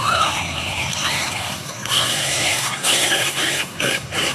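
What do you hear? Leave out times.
RC scale crawler's electric motor and geared drivetrain whining, the pitch rising and falling with the throttle as the truck churns through mud.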